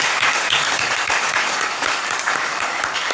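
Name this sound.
applause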